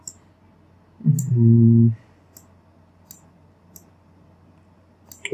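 Single computer mouse clicks, faint and spaced about a second apart, with a short held hum ('mmm') from a man's voice about a second in.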